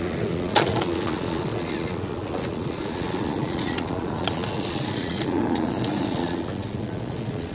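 Insects chirring steadily at a high pitch, with a couple of faint clicks about a second in and around four seconds.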